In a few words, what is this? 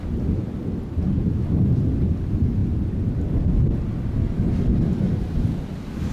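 thunder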